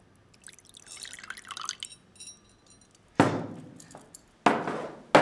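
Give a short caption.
Cut-crystal decanter and glass tumbler being handled.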